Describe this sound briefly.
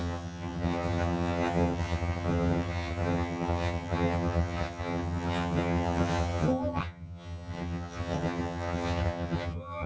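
Motorcycle engine running as the bike is ridden over a rough dirt trail, heard from a handlebar-mounted camera, with a dense rumble and frequent knocks and rattles from the bumps.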